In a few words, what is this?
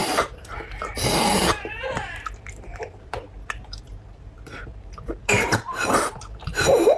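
slurping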